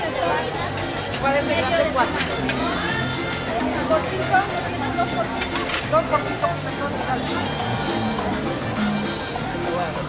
de Mayo, Cochabamba, Bolivia - Mercado 25 de Mayo, Cochabamba
A 4 channel recording mixed down to stereo, front mic was an Audio-Technica 4029 mid side mic, rear mics were 2x Rode Lavaliers, recorded onto a SD 664.